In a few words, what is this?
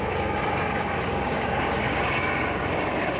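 engine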